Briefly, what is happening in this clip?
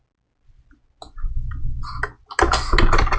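Computer keyboard keystrokes and clicks: a few scattered taps, a short pause.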